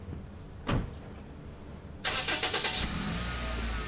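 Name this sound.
car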